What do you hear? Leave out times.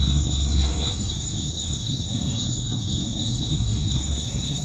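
A steady chorus of crickets chirping in a fast, even pulse, with a low rumble coming and going underneath and a few faint clicks.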